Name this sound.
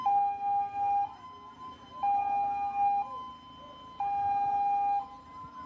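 ambulance siren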